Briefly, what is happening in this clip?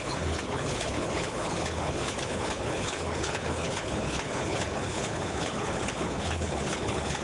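Bar wrapping machine running at speed: a continuous mechanical clatter of rapid, even clicks over a steady running noise.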